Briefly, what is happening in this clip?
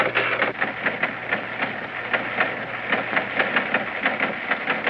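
Teletype machine printing.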